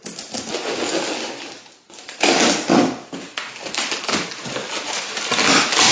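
A box cutter slicing through tape and cardboard on a tall shipping box, with the cardboard flaps scraping and rustling as they are pulled open. It comes as irregular, rapid scratchy strokes, louder from about two and a half seconds in.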